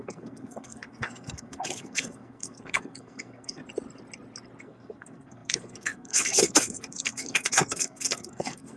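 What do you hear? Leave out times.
A person slurping instant noodles from chopsticks and chewing them. The slurps come in several bouts, with quieter chewing in between.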